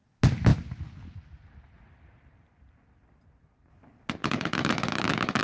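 Two aerial firework shells bursting with loud bangs, a quarter of a second apart, their echo rumbling away over the next couple of seconds. Near the end a sharp report sets off a rapid volley of many bursts crackling for about a second and a half, which cuts off suddenly.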